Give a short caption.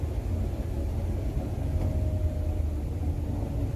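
Volvo B9TL double-decker bus under way, heard inside the passenger saloon: its six-cylinder diesel engine and the road give a steady low rumble.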